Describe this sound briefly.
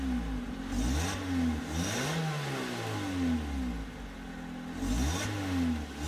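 2011 Lotus Elise SC's supercharged 1.8-litre four-cylinder engine, heard from inside the cabin with the car standing still.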